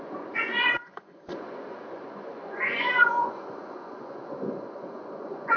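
House cat meowing three times, short kitten-like meows about two and a half seconds apart, which the captions put down to hunger.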